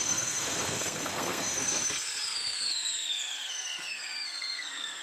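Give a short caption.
Angle grinder working metal, a loud rasp over a steady high whine.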